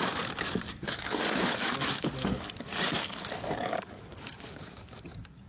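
Brown kraft packing paper crumpling and rustling as a cardboard box is unpacked, with a few sharp crackles, dying down about three and a half seconds in.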